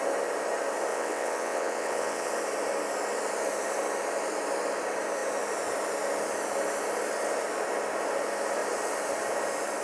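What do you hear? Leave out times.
Pressure washer running: a steady motor hum under the hiss of the water jet spraying onto car paintwork.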